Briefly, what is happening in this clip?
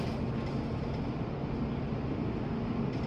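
Steady hum of a stationary N700S Shinkansen train standing at the platform.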